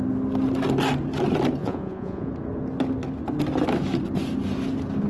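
Small objects being handled and set down: irregular clicks and knocks, a few sharper ones near the middle, over a low steady hum.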